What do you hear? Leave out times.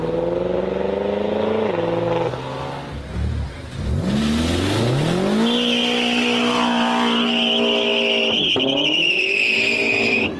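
Several modified BMW cars accelerating hard one after another, each engine note climbing in pitch and dropping back at the gear changes.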